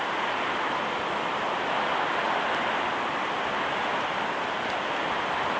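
Steady wind blowing, an even rushing hiss with no gusts or breaks.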